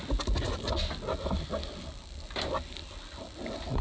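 Scattered light clicks and knocks, mostly in the first second and once more around two and a half seconds in, from the spark plug extractor and socket being handled while the broken plug is worked out of the cylinder head.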